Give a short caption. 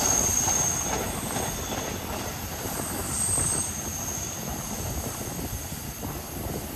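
R211S subway train departing along the Staten Island Railway, running steadily.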